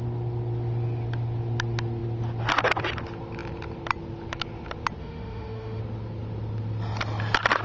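Great Grizzly White Glory firework fountain sputtering: scattered sharp crackles and pops, with two dense flurries about two and a half seconds in and near the end. Under it runs a steady low mechanical hum.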